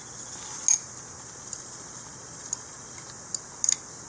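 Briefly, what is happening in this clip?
A dozen or so light clicks and taps of an aluminium-and-resin blaster replica's parts being handled and fitted by gloved hands.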